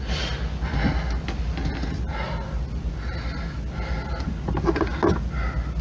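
A person breathing hard in short, noisy breaths, with one sharp knock or click near the end.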